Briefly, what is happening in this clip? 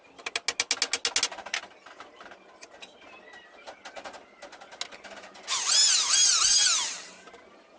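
Electric hand planer shaving the wooden rails of a door frame in repeated passes. Its high whine dips in pitch and recovers as the blades bite.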